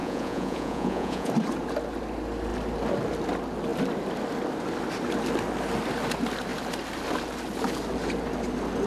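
Wind and sea noise on a fishing boat: water washing against the hull and wind on the microphone, with scattered light clicks and a faint steady hum.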